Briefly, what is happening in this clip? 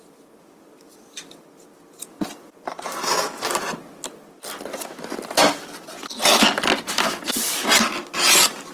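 Hands unboxing a gaming mousepad: irregular rubbing, scraping and tearing of packaging, with a few sharp clicks and short pauses.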